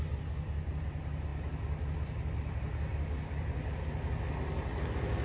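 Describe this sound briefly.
Motor vehicle driving.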